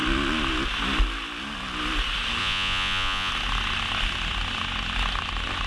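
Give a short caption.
Honda CRF450 single-cylinder four-stroke motocross engine revving hard on track.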